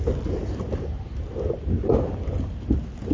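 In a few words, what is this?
rustling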